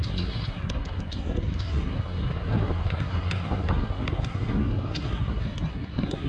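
Motorcycle riding in the rain: wind rushing over the microphone over the engine's steady low hum, with scattered sharp ticks of raindrops hitting.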